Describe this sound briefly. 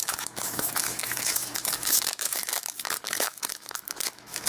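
A trading card pack's crimped wrapper crinkling and tearing as it is pulled open by hand: a run of irregular crackling rustles.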